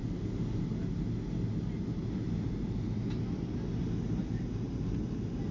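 Steady low rumble of cabin noise inside a Boeing 737 airliner on its descent to land: engine and airflow noise heard through the fuselage.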